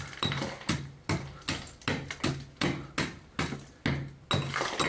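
Hand tool striking repeatedly, digging and chipping away rubble and mortar at the base of a stone wall to make room for a stone: a steady run of sharp blows, about two and a half a second, some with a brief ring.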